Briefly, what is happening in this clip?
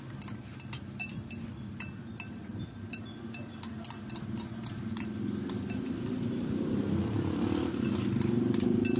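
A metal spoon clinks and scrapes against a glass bowl in many light, quick taps, some ringing briefly.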